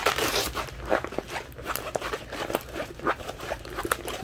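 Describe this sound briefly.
A rolled diamond-painting canvas, paper with a plastic cover film, being handled and rolled back on itself to flatten it.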